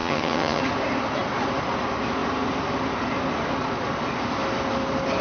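A heavy engine running steadily: a constant drone with an even, unchanging hum.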